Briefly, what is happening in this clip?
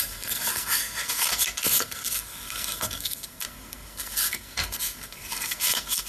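Scored cardstock being folded and burnished with a bone folder: faint, scattered short scrapes of the folder rubbing along the creases, with a few light taps.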